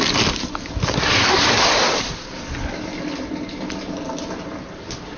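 Rustling of a plastic bag and handling of packed decor items, with a dense hissy rustle lasting about a second, starting just over half a second in, then quieter handling noise.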